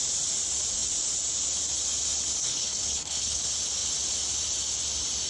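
Steady high-pitched chorus of calling animals, which the uploader takes for tree frogs singing their rain songs, over the hiss of a breeze through the hardwood trees. Wind rumbles low on the microphone.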